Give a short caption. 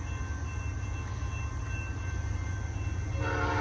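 Distant approaching train: a low rumble that grows slowly louder.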